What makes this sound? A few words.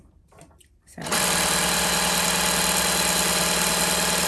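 sewing machine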